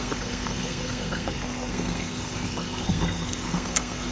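Samosas deep-frying in a pan of hot oil: a soft, steady bubbling sizzle, with one sharp click near the end.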